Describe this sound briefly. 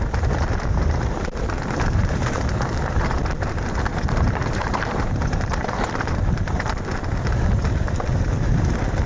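Electric mountain bike descending a loose rocky trail: tyres crunching and rattling over gravel and stones, with a heavy wind rumble on the microphone.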